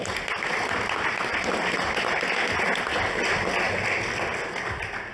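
Audience applauding: a burst of many hand claps that starts at once, swells, and fades out shortly before the end.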